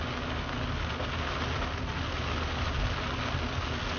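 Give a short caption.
Heavy rain pelting a moving car's roof and windshield, heard from inside the cabin as a dense, steady hiss over the low rumble of the car on the road.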